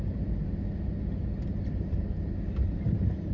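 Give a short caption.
Force Gurkha diesel SUV driving over a rough, rocky gravel track, heard from inside the cabin: steady engine and road noise.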